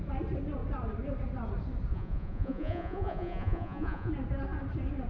Chiang Kai-Shek Memorial Hall - Protest
Off factory workers to protest on behalf of the connection description published, Traffic Noise, Sony PCM D50 + Soundman OKM II